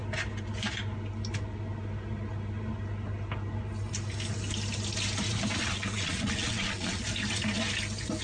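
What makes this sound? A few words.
water tap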